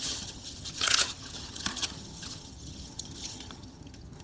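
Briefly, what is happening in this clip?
Packaging being handled and unwrapped: irregular crinkling and rustling.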